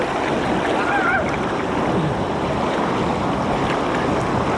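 Loud, steady rush of water from a small river waterfall and its fast current.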